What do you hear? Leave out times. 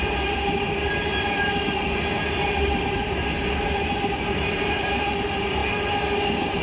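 Empty ethanol tank cars of a freight train rolling steadily past: a constant rumble of wheels on rail, with steady high-pitched ringing tones above it.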